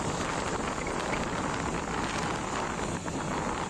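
Steady wind rush on the microphone of a moving motorcycle, with the bike's engine and road noise running underneath.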